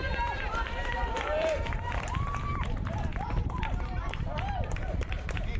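Several people's voices talking and calling out over one another, with a steady low rumble underneath.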